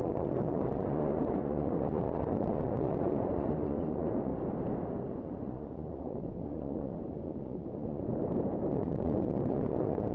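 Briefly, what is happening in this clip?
Wind rushing over a helmet-mounted camera's microphone while riding fast down a dirt singletrack, a steady low rumbling noise.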